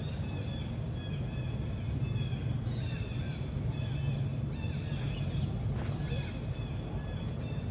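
Birds calling over and over, short rising-and-falling calls about twice a second, over a steady low rumble.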